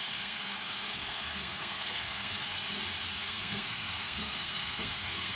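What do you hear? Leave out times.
George England steam locomotive 'Prince' hissing steam steadily as it pulls slowly out of the station. The hiss grows louder as the engine comes up close.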